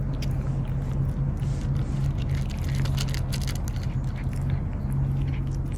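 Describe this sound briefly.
Stray cats chewing and crunching their food, a quick run of small crunches, over a steady low hum.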